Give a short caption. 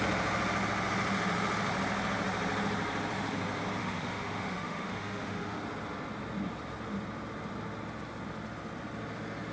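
1971 Massey Ferguson 1500 4WD tractor's Caterpillar 1160 V8 diesel engine running as the tractor drives around. It fades as the tractor moves away.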